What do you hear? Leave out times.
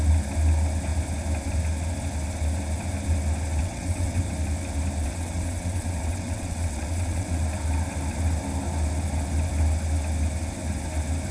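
All-electric DHC-2 Beaver floatplane, driven by a magniX magni500 motor, taxiing on the water, heard from a camera under the wing. Propeller wash and wind make a steady, fluttering low rumble on the microphone, with water hissing off the floats and a faint steady high whine.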